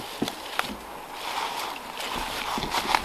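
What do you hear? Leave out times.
Climbing line being pulled up through a tight tree crotch, the rope scraping and clicking against the bark in a run of short irregular jerks. The rasp tells of a tight crotch gripping the line.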